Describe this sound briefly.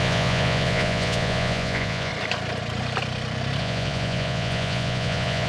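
Engine of an old Yanmar 10-row riding rice transplanter running steadily as it plants in a flooded paddy.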